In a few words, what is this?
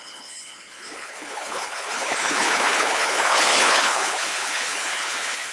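sea waves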